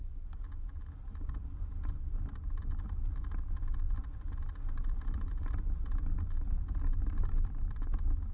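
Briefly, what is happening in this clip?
Suzuki Jimny driving on a dirt road: a steady low rumble with many short knocks and rattles throughout.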